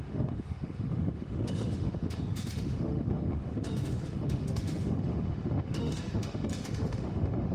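Tablet inspection belt running with a steady low whir, while tablets dropped onto its stainless-steel chute clatter and clink in short bursts several times from about one and a half seconds in.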